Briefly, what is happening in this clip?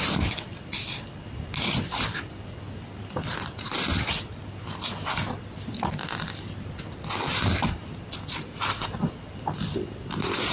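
Pages of a paper photobook being turned by hand.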